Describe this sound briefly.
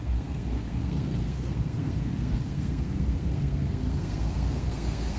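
Large coach buses' diesel engines running close by as they pull in, with motorbikes passing.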